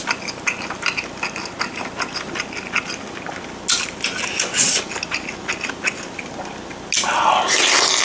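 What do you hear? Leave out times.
Close-miked chewing and wet lip smacks of a person eating rice, sausage and kimchi stew, with scattered short sharp clicks.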